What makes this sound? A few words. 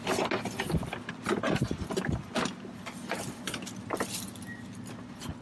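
cardboard box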